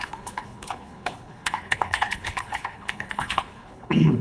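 Typing on a computer keyboard: a quick, uneven run of key clicks while a username and password are entered into a login box, stopping about three and a half seconds in. Near the end a person makes a short voiced sound that falls in pitch.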